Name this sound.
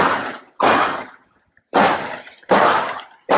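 footsteps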